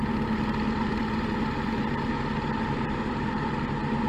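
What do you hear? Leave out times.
Motorcycle engine running at a steady cruise, heard from a camera mounted on the bike, with a constant, even drone.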